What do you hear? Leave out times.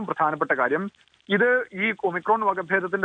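Speech only: one person talking steadily in Malayalam.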